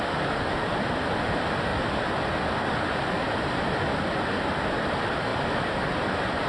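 River whitewater rapids rushing steadily, a constant even noise of fast water over rocks.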